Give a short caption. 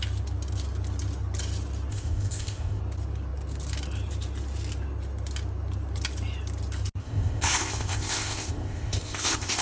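Kitchen scissors snipping dried red chillies, a string of sharp separate clicks.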